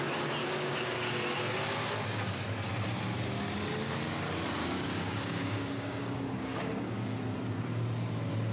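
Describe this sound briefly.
Dirt-track race car engines running as the cars circle the oval, their pitch rising and falling as they pass and rev through the turns.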